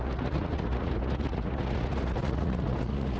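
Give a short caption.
Steady, loud rush of wind and road noise in the cabin of a moving car, buffeting the camera's microphone, with no clear engine note standing out.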